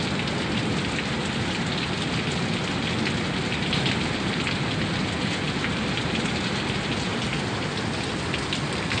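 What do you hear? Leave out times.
Heavy rain pouring down steadily, with occasional sharper drop hits.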